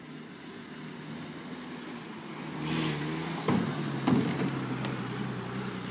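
Toyota LandCruiser tray-back ute driving past, its engine running and getting louder as it passes about three seconds in. A couple of sharp knocks come as it passes.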